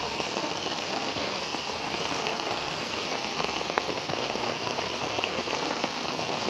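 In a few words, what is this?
rain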